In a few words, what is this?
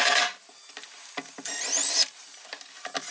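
cordless drill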